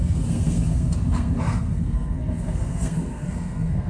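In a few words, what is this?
car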